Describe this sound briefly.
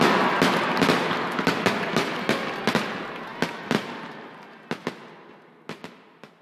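Fireworks crackling and popping: irregular sharp cracks over a hiss that fades.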